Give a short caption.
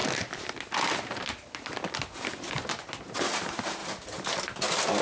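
Plastic grocery packaging crinkling and rustling in irregular bursts as bags and packages are handled and shelved.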